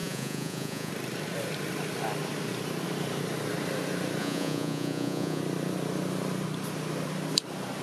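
Steady rumble of road traffic, swelling slightly midway as a vehicle goes by, with one sharp click near the end.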